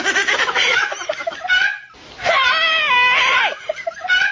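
Human voices: rapid laughing in quick pulses, then a long high-pitched scream about two and a half seconds in that holds its pitch and drops at the end.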